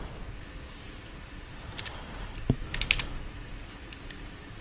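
A few sharp computer clicks from mouse buttons and keys, one about two seconds in and a small cluster around three seconds, over a faint steady background hiss.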